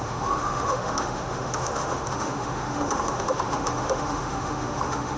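Computer keyboard typing: irregular light keystroke clicks as a word is typed out, over a steady low hum.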